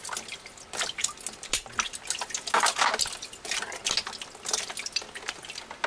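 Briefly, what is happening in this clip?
Water dripping irregularly from a freshly cut PEX hot-water line, with scattered small ticks.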